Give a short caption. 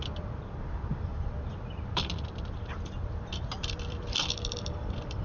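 A few sharp metallic clicks over a low steady hiss.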